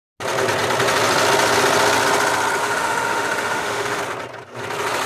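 Brother 1034DX overlock serger running at a steady, fast speed while serging the bottom hem of a shirt. It starts suddenly about half a second in and dips briefly near the end before picking up again.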